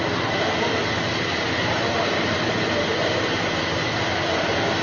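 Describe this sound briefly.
Steady rushing noise of air coolers and ceiling fans running in a large hall, with a faint high whine held throughout and indistinct voices murmuring beneath.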